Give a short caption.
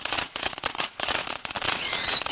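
Ground fountain fireworks spraying sparks.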